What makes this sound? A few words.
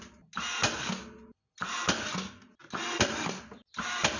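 nail gun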